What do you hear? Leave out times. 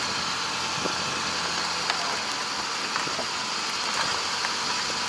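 Car driving slowly over rough, patched asphalt, picked up by a camera mic mounted low beside the front wheel.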